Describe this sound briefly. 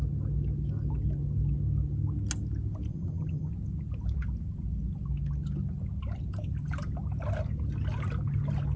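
Water lapping and sloshing against a bass boat's hull, with scattered small clicks and splashes over a steady low hum.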